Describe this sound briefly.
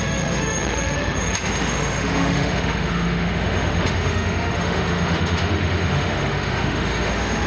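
Several diesel locomotives running with a steady low drone as a train of rail cars rolls past close by, with a thin, steady high wheel squeal and a few sharp clicks of wheels over the rail.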